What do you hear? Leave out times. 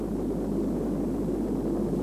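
Large rocket lifting off: the steady, even rush of its engines' exhaust, a deep noise without pauses.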